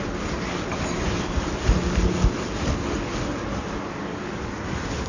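Chalkboard duster rubbed back and forth across a blackboard, wiping off chalk writing, with a few dull knocks around the middle.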